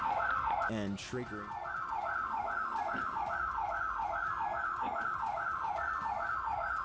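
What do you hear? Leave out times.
House burglar alarm siren sounding.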